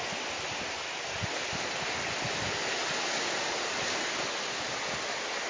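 Steady wash of surf on a beach, an even hiss without pauses.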